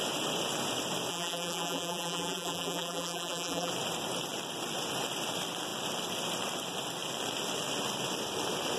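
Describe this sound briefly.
Steady rain falling on a 10 mm multiwall (cellular) polycarbonate roof, heard from underneath as an even, dense patter that does not let up.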